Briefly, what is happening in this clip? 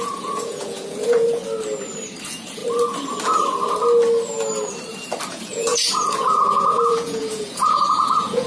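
Zebra doves cooing: strings of rapid, bubbling coos from more than one bird, overlapping and answering one another.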